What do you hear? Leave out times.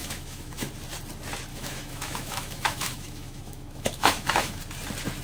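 Gritty sand-cement block being crushed and crumbled by hand.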